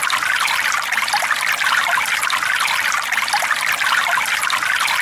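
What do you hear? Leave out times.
Gently trickling water flowing steadily, a constant fine patter of small splashes without pause.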